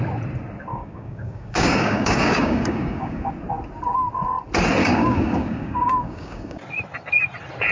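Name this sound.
shotgun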